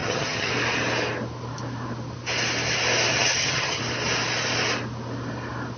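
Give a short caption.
A person blowing long, steady breaths through the mouth onto wet acrylic pouring paint to push it across the panel.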